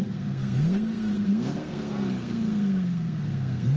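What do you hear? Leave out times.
2015 Cadillac CTS-V Coupe's supercharged 6.2-litre LSA V8 heard through its dual exhaust.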